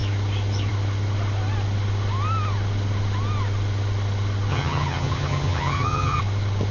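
Newborn kittens mewing: several short, high, rising-and-falling cries spaced a second or so apart, the last one longer, over a steady low hum.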